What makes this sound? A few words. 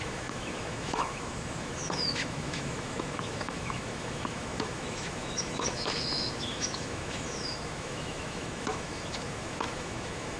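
tennis ball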